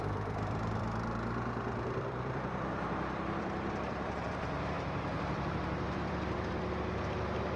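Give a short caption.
Heavy truck's diesel engine running as the truck pulls away, steady.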